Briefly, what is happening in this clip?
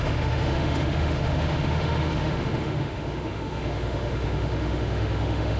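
Semi truck's diesel engine heard from inside the cab, pulling steadily as the truck accelerates up to highway speed.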